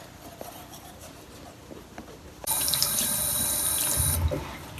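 Bathroom sink mixer tap turned on, water running from the spout onto hands being rinsed. It starts abruptly about halfway through, runs for under two seconds and then shuts off.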